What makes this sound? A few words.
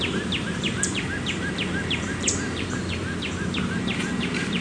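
animal call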